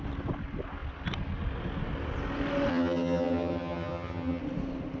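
A motor vehicle passing on the road, growing louder to a peak about three seconds in and then fading, over steady road and wind noise. Two sharp clicks come in the first second and a half.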